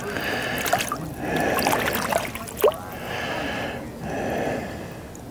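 A person breathing heavily close to the microphone in soft, recurring puffs, with a few small sharp clicks about a second apart.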